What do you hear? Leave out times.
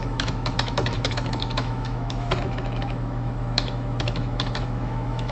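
Typing on a computer keyboard.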